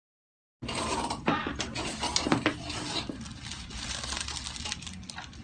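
Silence for about the first second, then rustling with scattered light clicks and knocks as a patient settles on a paper-covered chiropractic table and hands position her head.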